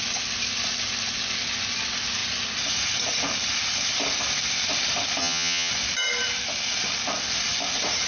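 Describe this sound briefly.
Fried ivy gourd, onion and capsicum sizzling in oil in a metal kadai while a metal spoon stirs and scrapes through them.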